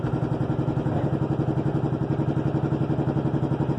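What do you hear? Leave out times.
Cummins diesel engine in a pickup running steadily. It has a turbo fault that has it smoking heavily.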